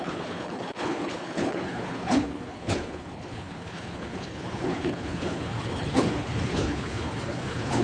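JR Central 211-series electric multiple unit running past: wheels knocking over the rail joints, with some knocks in pairs, over a steady running rumble.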